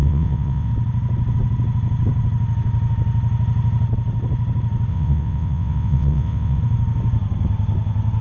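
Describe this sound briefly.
Cruiser motorcycle engine running at low speed.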